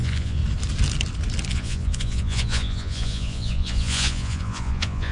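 Plastic zipper-lock bag being pressed shut and handled: scattered light crinkles and small clicks over a steady low background rumble.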